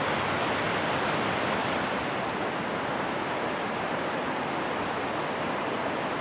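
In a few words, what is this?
stream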